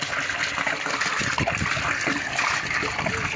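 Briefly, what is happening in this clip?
Water poured in a steady stream into a large pot of chicken biryani masala, splashing into the gravy as it fills.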